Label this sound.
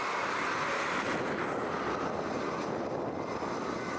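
jet engine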